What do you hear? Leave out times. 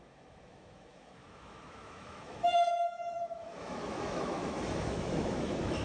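A train gives one short horn blast as it approaches.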